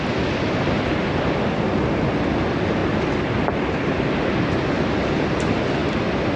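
Steady rushing noise of river water, with one sharp click about three and a half seconds in.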